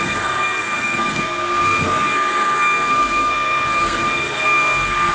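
Tineco A10 Hero cordless stick vacuum running steadily on a tile floor: a constant high motor whine over the rush of suction airflow.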